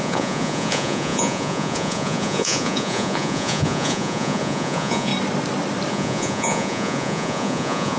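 Metal fork clinking against a ceramic plate while eating: a handful of short sharp clinks, the loudest about two and a half seconds in.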